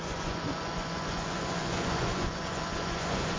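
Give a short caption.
Motor and propeller of a small FPV aircraft running steadily, picked up by the onboard camera: a constant low hum with faint higher whining tones, under heavy wind rushing over the microphone.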